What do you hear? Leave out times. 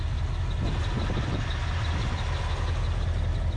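1988 Ford pickup's V8-less-specified engine running at idle just after starting, a steady low drone.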